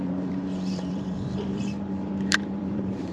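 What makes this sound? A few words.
engine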